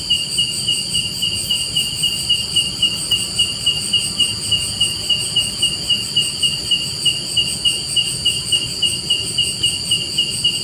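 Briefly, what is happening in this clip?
An insect singing a continuous chirp, a high tone pulsing in an even, rapid rhythm that never stops.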